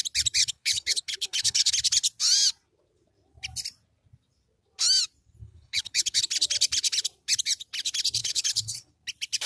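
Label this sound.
spiderhunter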